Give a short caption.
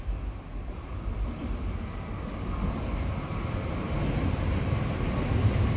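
N700-series Shinkansen train pulling into the station.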